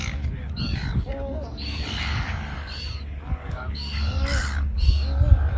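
A flock of gulls calling repeatedly, short harsh cries coming about once or twice a second, over a steady low rumble.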